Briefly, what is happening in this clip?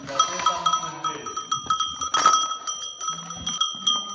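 Herd of goats feeding from a bucket: goats bleating, with many small clicks and knocks and a steady bell-like ringing throughout.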